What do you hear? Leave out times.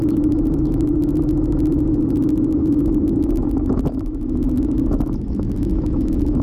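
Steady rolling rumble of a folding bicycle riding on pavement, picked up by a camera mounted on the bike, with many small rattling ticks.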